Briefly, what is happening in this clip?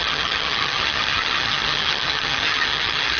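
1999 Ford F250's 7.3-litre Powerstroke turbo diesel V8 idling steadily.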